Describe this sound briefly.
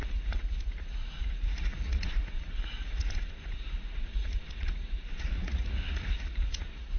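Mountain bike ridden fast down a rough dirt trail: wind buffeting the microphone as a steady low rumble, with tyre noise on the dirt and scattered knocks and rattles of the bike over bumps.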